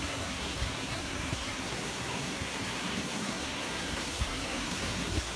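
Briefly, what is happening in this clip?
Strong wind gusting through tall leafy trees: a steady rushing hiss of leaves, with a couple of brief low rumbles of wind on the microphone.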